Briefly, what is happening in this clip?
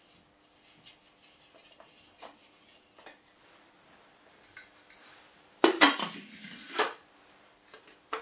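Metal parts of a disassembled Stirling engine clinking, scraping and knocking as an aluminium cover plate and a stainless-steel cylinder are handled and set down on metal plates. The clatter comes in several bursts with quiet between them.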